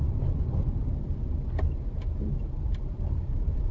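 Steady low rumble of a car's engine and tyres, heard from inside the cabin while driving, with a few faint clicks.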